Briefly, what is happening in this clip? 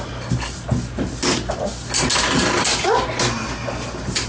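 Drawing strokes on paper.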